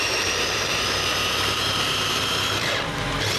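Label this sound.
food processor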